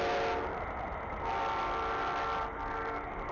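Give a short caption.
Diesel locomotive multi-chime air horns sounding in a series of loud blasts, two of them sliding down in pitch as the train goes by.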